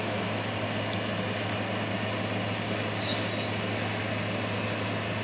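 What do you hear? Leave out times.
Steady low hum with a constant background hiss that does not change.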